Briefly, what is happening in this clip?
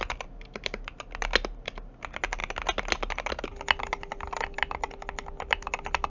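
Fast, continuous typing on a magnetic (Hall effect) switch keyboard, dense key clacks with the slightly rattly switch chatter typical of magnetic switches.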